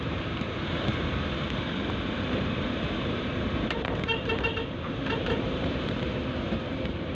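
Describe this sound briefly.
Steady engine and road noise of a vehicle driving slowly, heard from inside its cab.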